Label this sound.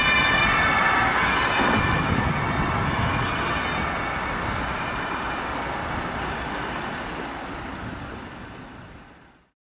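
siren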